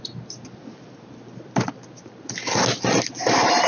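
A cardboard package being opened by hand: faint small ticks, a sharp click a little under two seconds in, then a run of scratchy rustling and scraping of the packaging.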